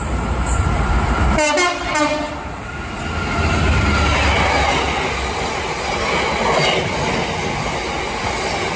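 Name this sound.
freight train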